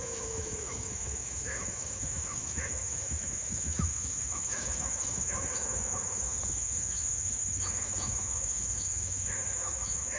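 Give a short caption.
Steady, high-pitched, unbroken chorus of insects, with faint scattered sounds beneath it.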